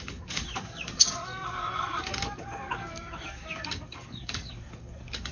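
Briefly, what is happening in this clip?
Chickens clucking and calling in the background.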